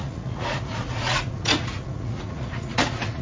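A few soft scrapes and rubs as a Stampin' Cut & Emboss die-cutting machine is pulled across a counter, over a steady low hum.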